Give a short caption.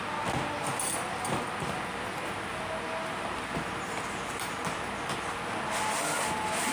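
Handling noise from unpacking a Yunteng tripod: cardboard box and black carry bag rustling and scraping.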